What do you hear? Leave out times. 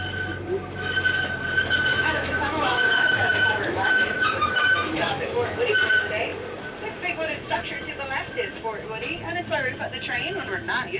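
Open-car zoo ride train running along its track, with a steady high-pitched whine.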